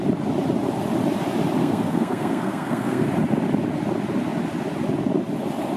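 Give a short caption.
Sea surf on a sandy beach.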